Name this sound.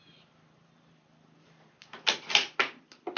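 dog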